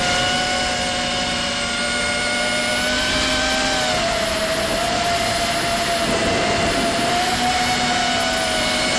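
Eachine Wizard X220 racing quadcopter's brushless motors and propellers whining in flight, heard from its onboard camera: several close, high-pitched tones that shift with the throttle, dipping about three and a half seconds in and climbing again near the end, over a steady rush of air noise.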